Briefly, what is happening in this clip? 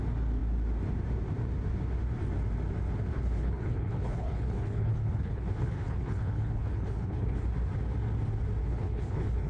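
Steady low road and engine rumble inside a passenger van cruising at highway speed.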